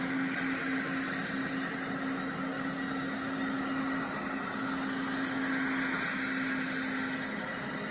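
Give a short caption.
LEGO train cars rolling past on plastic LEGO track, a steady rattling run with a low, even hum.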